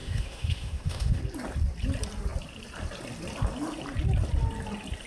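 Outdoor ambience: faint voices of people talking some way off over a steady rushing noise, with irregular low rumbles, strongest about four seconds in.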